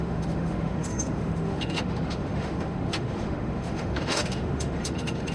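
A few faint metallic clicks and light rattles of mounting bolts and nuts being threaded and hand-tightened into a vertical pressure washer pump's mounting legs, over a low steady room hum.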